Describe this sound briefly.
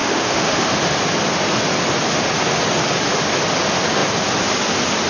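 Heavy tropical rain pouring steadily onto puddles, wet ground and grass, a constant even hiss that does not let up.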